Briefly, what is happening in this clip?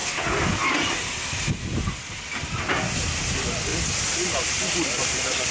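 A Deutsche Reichsbahn class 52.80 steam locomotive moving slowly.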